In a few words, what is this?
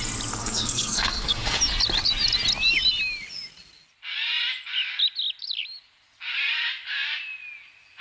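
bird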